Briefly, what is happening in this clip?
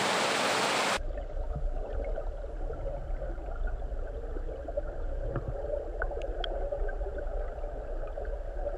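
Fast river water rushing over rocks, a steady hiss that changes tone abruptly at each cut.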